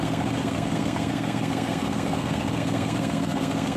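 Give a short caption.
Large engine-driven circular sawmill blade running steadily with a constant drone.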